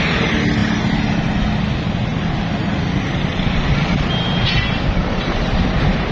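Steady road noise of passing motor traffic, with wind rushing on the microphone.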